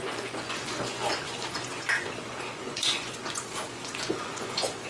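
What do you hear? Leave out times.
Forks clinking and scraping against dinner plates.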